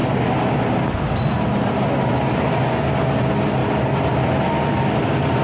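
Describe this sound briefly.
MTR Island Line M-Train electric multiple unit running, a continuous rumble with a faint steady hum.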